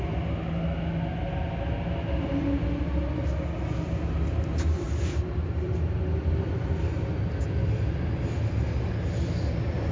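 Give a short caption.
CNR Changchun-built MTR C-Train electric multiple unit pulling out of an underground station.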